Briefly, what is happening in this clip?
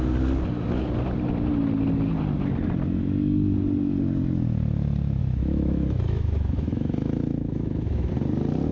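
Dirt bike engine heard from on board, its revs rising and falling over and over as it is ridden along a rough, rocky trail, with short knocks and rattles from the bumps.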